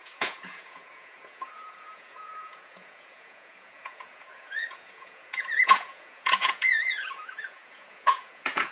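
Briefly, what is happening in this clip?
Scattered clicks and knocks of a wrench and a metal valve stem worked against a hard plastic bottle as the valve stem is tightened into place.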